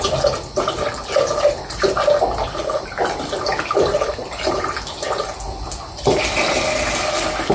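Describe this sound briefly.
Milk pouring from a carton into an enamel pot of boiled rice, splashing and trickling steadily.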